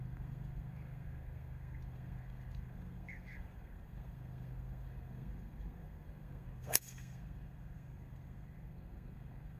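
A 3 wood striking a golf ball off the tee: one sharp, short click about six and a half seconds in, the only loud sound over a faint background.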